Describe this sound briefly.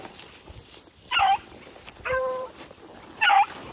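Hunting beagles baying on a trail: about seven short bawls and chops at two different pitches, the longest with a falling tail.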